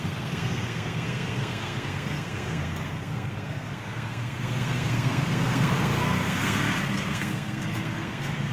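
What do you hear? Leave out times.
Steady road traffic noise from a busy street, cars and motorbikes going by.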